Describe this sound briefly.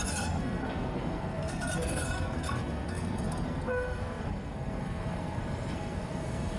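SEPTA Kawasaki light rail vehicle running slowly around curved street track.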